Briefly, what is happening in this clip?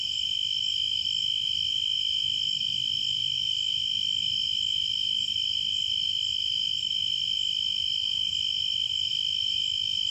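Crickets trilling in a continuous, steady chorus.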